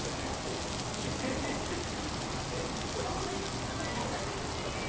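Food sizzling steadily on a teppanyaki iron griddle, with faint voices underneath.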